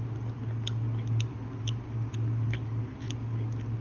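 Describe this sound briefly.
A steady low hum under several light, sharp ticks from fingers handling a paper flap on a notebook page.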